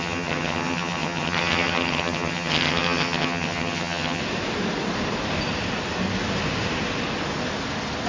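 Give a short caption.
Steady, loud industrial noise from a medium-frequency induction melting furnace pouring molten metal into a crane-hung ladle.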